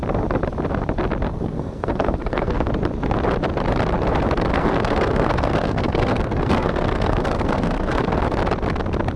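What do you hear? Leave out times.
Wind buffeting the microphone.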